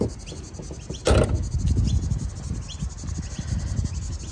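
The bonnet of a Holden VF Commodore wagon pushed down and slammed shut with one loud bang about a second in, followed by low rumbling handling noise.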